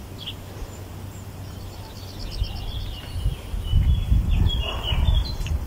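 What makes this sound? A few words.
birds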